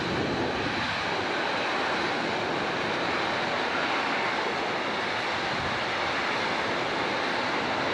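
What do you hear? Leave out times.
Intermodal freight train wagons passing at speed close by: a steady, loud rolling rumble of steel wheels on rails that does not let up.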